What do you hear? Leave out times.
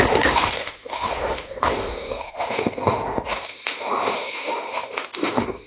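A person chewing and munching mouthfuls of french fries fast, in irregular bursts with short pauses, as handfuls are stuffed into the mouth.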